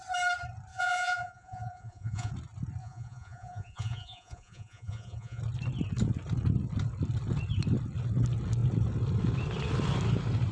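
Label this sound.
bicycle ride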